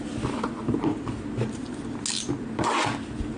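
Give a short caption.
A cardboard trading-card hobby box being handled and laid flat on a table: scattered knocks, taps and rubbing scrapes.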